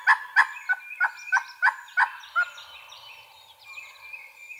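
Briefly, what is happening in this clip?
Wild turkey yelping.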